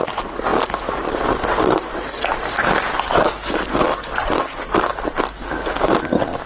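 A person biting and chewing pieces of hard chocolate: a string of crisp crunches, about two a second and uneven.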